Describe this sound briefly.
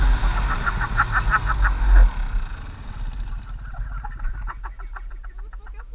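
Dirt bike engine running and revving hard on an off-road trail, heard from a helmet camera with heavy wind rumble on the microphone.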